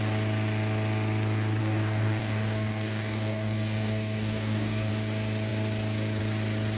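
A small engine running steadily: a loud, even hum over a haze of noise, dipping slightly about two seconds in.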